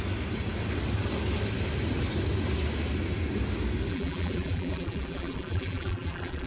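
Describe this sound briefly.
Freight cars of a passing Norfolk Southern mixed freight train rolling by: a steady, loud rumble of steel wheels on the rails.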